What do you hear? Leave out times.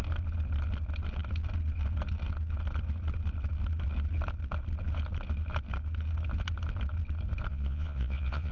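Wind buffeting a handlebar-mounted action camera on a mountain bike ridden over a rough dirt and stone track: a loud, steady low rumble.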